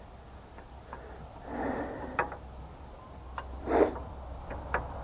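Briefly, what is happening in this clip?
Metal spanner clinking on the nuts of an Ursus C-330's hydraulic lift control valve as it is bolted down: a handful of sharp clicks.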